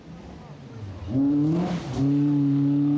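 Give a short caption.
Rally cars passing one after another on a special stage. Each engine revs hard, its pitch rising and falling through gear changes, and there are several separate passes with short lulls between.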